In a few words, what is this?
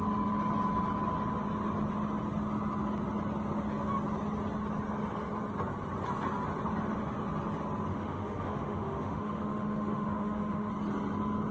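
excavator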